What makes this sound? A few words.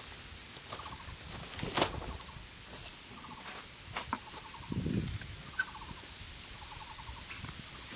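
animal calls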